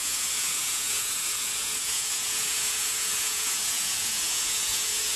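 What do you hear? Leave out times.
Wagner handheld electric paint sprayer running and spraying water: a steady airy hiss that sounds like a vacuum cleaner.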